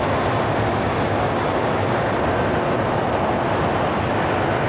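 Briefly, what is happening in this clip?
Lufthansa Boeing 747-8's four GEnx turbofan engines at climb power just after takeoff.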